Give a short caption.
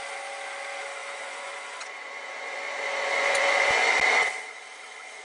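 CNC plasma cutter cutting 15 mm steel plate at 65 amps: a steady hissing whine.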